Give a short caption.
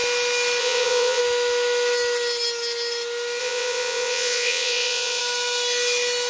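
Dremel rotary tool with a cut-off wheel cutting through a model truck's body.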